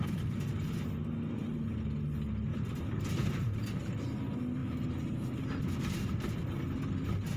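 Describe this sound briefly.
Hydraulic excavator's diesel engine running under load while the boom and bucket dig, heard from inside the cab, with several short knocks as the bucket works the soil.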